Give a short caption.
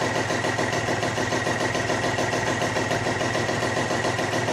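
Yamaha TZM 150's two-stroke single-cylinder engine idling steadily on a test run of the nearly finished rebuild, to check its cooling and wiring.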